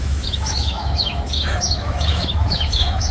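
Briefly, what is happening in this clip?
Small birds chirping and singing repeatedly in the background, quick high chirps over a faint low rumble.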